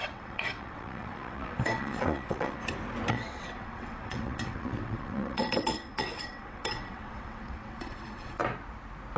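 A knife scraping and tapping on a wooden chopping board and a ceramic bowl as diced tomatoes are scraped into the bowl and stirred: an irregular run of sharp clicks and knocks, some with a short ringing clink.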